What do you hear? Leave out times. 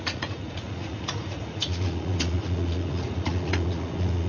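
Eating at the table: a fork and chopsticks clicking irregularly against a glass plate of fried noodles.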